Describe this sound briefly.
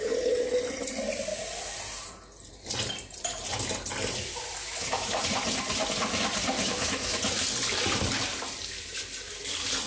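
Water running from a tap into a stainless steel sink while plastic baby bottles are rinsed and scrubbed with a bottle brush, with small clatters of plastic.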